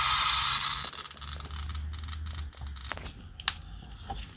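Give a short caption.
FH 40 T Geiger counter clicking so fast over pitchblende uranium ore that the clicks merge into a continuous rushing buzz, the sign of a very high count rate.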